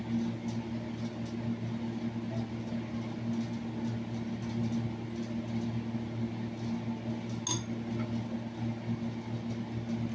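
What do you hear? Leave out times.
Steady low electrical hum.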